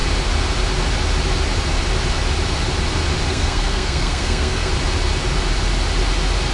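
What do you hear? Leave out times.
Airbus A320 flight-deck noise on final approach: a steady deep rumble under an even rush of air, with a faint steady hum.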